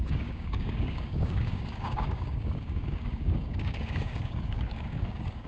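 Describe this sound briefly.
Wind buffeting the microphone of a chest-mounted camera over the rumble and clatter of mountain-bike tyres rolling down a rough, wet, stony track.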